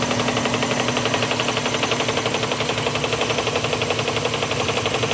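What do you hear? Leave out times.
1998 Subaru Legacy's boxer four-cylinder engine running steadily with a rapid, continuous knocking clatter over a steady hum. The clatter comes from a loose crankshaft pulley rocking on a worn keyway; the pulley and keyway needed to be replaced.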